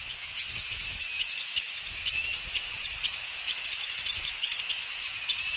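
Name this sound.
eaglet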